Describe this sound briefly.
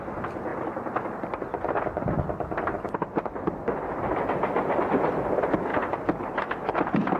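Sustained automatic gunfire: rapid machine-gun bursts and single shots overlapping without a break.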